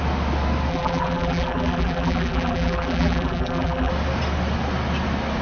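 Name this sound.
diesel engine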